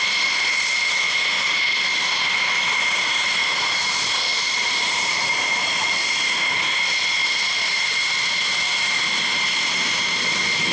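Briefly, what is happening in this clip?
Polish Air Force two-seat F-16D's Pratt & Whitney F100 turbofan running at taxi power: a loud, steady high whine over a rushing noise.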